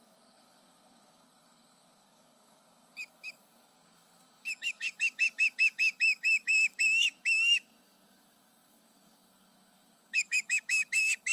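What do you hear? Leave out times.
Osprey giving repeated alarm calls: two short notes.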